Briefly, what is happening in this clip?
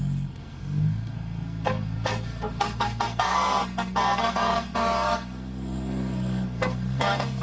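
Diesel dump truck idling steadily while an excavator loads it.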